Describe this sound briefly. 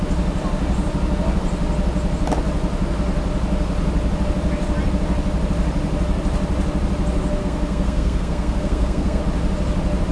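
A steady low mechanical hum runs throughout, with a few faint light clicks.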